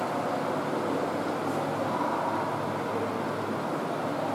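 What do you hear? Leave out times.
Steady mechanical background rumble with a constant low hum, unchanging throughout.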